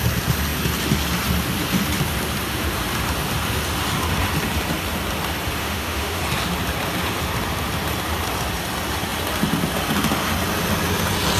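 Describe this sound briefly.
OO gauge model train, a Gresley A4 locomotive hauling a rake of Pullman coaches, running on the layout's track. A steady low motor hum sits under the rattle of the wheels over rail joints and points.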